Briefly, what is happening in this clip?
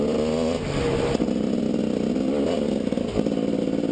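Husqvarna WR 250 two-stroke enduro bike engine running and revving up and down as it climbs a rocky dirt trail, heard from the rider's helmet. Scattered knocks throughout.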